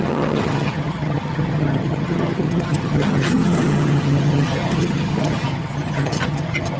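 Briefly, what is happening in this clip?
Light metallic clicks and clinks of a timing-belt tensioner pulley and its bolt being handled and fitted on an engine.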